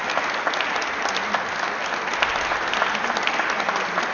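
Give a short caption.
Audience applause: a dense, steady clapping that continues without a break.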